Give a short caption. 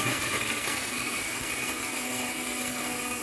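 Electric kitchen mixer grinder with a stainless steel jar grinding spices, garlic, vinegar and water into a fine wet masala paste.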